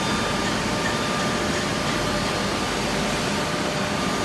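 CNC mortise-and-tenon machine running, its router spindle machining the end of a clamped wooden rail: a steady rushing machine noise with faint steady tones.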